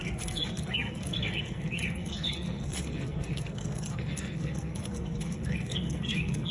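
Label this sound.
bird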